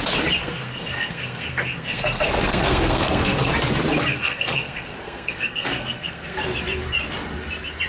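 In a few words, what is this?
pigeon wings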